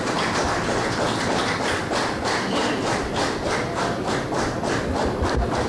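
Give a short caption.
Audience applauding in a hall.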